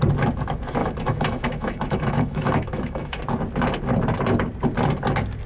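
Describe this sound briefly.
Hand ratchet with a 10 mm socket and extension clicking in several bursts as the trunk-latch bolts are backed out, with metal clinks of the tool being handled.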